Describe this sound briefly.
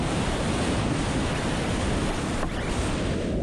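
Whitewater of a steep creek rushing steadily: a loud, continuous wash of water noise.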